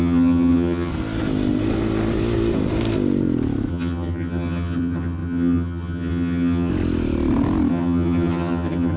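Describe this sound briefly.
Dirt bike engine running hard on a trail ride, its pitch rising and falling as the throttle opens and closes, with a few short knocks and rattles from the bike over rough ground.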